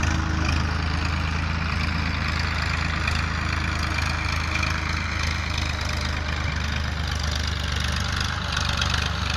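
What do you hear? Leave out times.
Tractor engine running steadily at a constant speed, a low even hum, as the tractor tills the field.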